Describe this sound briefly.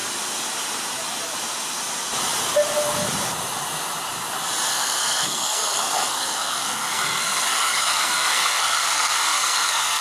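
Steam hissing from GNR Class N2 0-6-2T tank locomotive No. 1744 as it moves slowly with steam blowing from around its cylinders. The hiss swells and fades in long waves.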